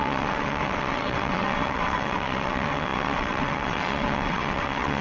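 Local train running on the rails, heard from inside the rear car: a steady rumble with a faint steady whine above it, and a single click about four seconds in.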